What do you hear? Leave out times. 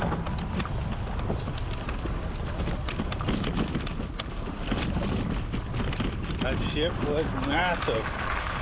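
Wind rushing over the microphone of a moving e-bike, a steady low rumble mixed with tyre noise on a dirt and gravel trail.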